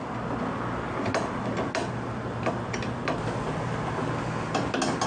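Irregular metal clicks and clinks, about eight of them, as a G-clamp is unscrewed and worked off the rim of a scooter's front tyre, over a steady background hum.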